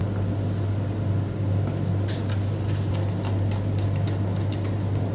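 Scattered light clicks and taps of a copper heat-pipe heatsink and fan assembly being seated on a laptop motherboard and a small screwdriver working its mounting screws, over a steady low hum.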